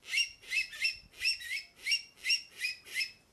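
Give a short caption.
Handmade aluminium mocó (rock cavy) call blown by mouth, imitating the rock cavy's call: short, sharp whistled squeaks in bursts of one to several.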